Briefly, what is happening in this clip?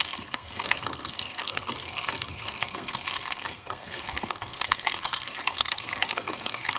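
Metal meat grinder mincing raw meat: continuous crackling and scraping as the meat is forced through.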